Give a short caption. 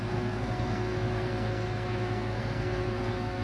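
Steady hum of a tree-removal crane truck's engine and hydraulics working the boom and grapple, holding several steady tones.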